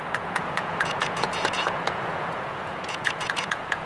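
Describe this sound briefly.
A knife striking the back of a halved pomegranate, held cut side down, to knock its seeds out.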